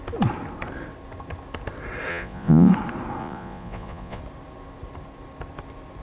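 Computer keyboard typing: scattered, irregular single key clicks as a short command is typed.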